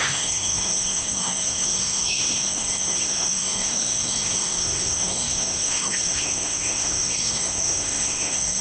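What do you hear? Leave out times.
Steady high-pitched drone of a forest insect chorus.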